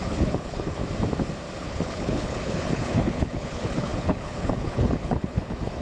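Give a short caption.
Wind buffeting the microphone over the steady rumble of a passing tugboat's diesel engine and the rush of its bow wave and wake. The tug is running light, without a tow.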